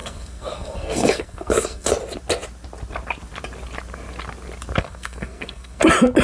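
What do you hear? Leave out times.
Close-miked eating of cheesy mala rosé tteokbokki: rice cakes and noodles slurped off chopsticks and chewed, with small wet mouth clicks. Several sharp, loud bursts break in between bites.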